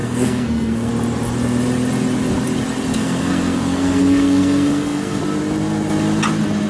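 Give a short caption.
Race car engine heard from inside the open cockpit while lapping a track. It pulls through the gears, its pitch sinking as the car slows and climbing steadily as it accelerates.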